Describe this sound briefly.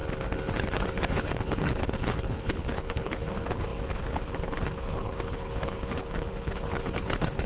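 Mercury OptiMax 300XS V6 two-stroke outboard running at high speed on a tunnel-hull speedboat, a steady engine note that slowly climbs in pitch.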